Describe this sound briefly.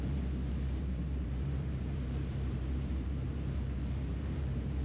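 Ferry engines running steadily at cruising speed, a constant low drone, under the rush of water churned up in the wake behind the stern.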